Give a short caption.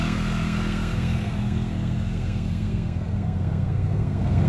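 Jeep engine running and revving as the Jeep crawls over a rough dirt trail.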